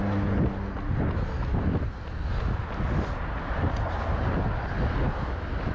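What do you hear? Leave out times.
Road traffic with wind rushing over the microphone.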